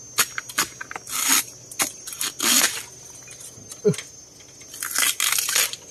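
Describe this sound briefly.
Scattered snaps, cracks and rustles of bamboo stalks and dry undergrowth being handled.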